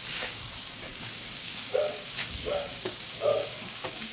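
Oil and bread rolls sizzling on a hot wood-fired steel fire plate, a steady hiss.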